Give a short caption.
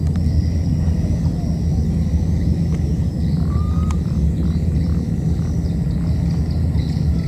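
Outdoor ambience.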